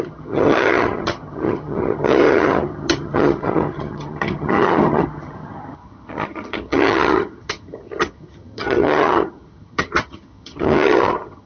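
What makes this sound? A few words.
magnetic balls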